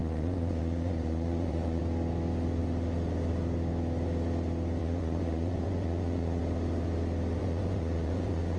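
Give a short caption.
Cessna 172N's four-cylinder Lycoming engine and propeller droning steadily at takeoff power through the takeoff roll and climb-out, heard from inside the cabin.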